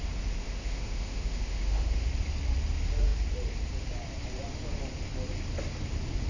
A small park with a pond, playground, and picnic tables. Children were playing and a family fed the ducks while the recording took place. A train came by a couple minutes in. You can hear cars, water from the pond to the left, and sparse birdsong.
[Tascam DR-100mkiii & Primo EM-272 omni mics]